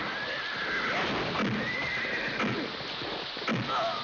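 Soundtrack of a fight in the rain: a haze of falling rain with sharp hits, and several high, drawn-out cries that arch up and level off, about one every second.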